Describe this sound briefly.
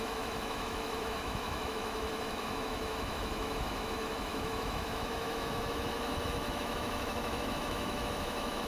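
A radio-controlled car's motor and drivetrain running, heard from a camera mounted on the car, with a few steady tones that drift slightly over the rumble of its tyres on a rough path.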